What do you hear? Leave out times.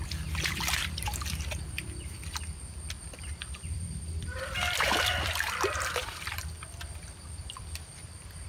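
Splashing and sloshing in a shallow stream.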